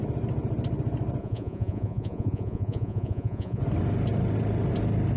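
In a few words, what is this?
car engine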